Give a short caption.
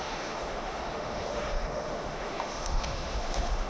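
Small stream's water running as a steady hiss.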